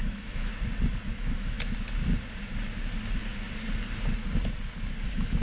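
Mountain bike descending a rough dirt trail: wind buffeting the camera microphone in a steady low rumble, with tyre and frame noise and a few sharp clicks from the bike.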